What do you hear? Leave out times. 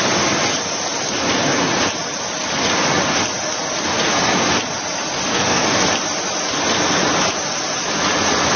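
CNC-controlled automatic flat screen printing machine running.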